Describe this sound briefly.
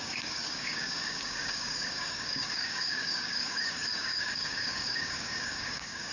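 Crickets chirping steadily in a continuous high trill.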